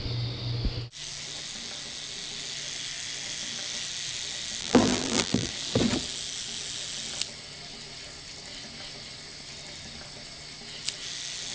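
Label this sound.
water tap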